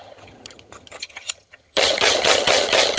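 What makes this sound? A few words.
pistol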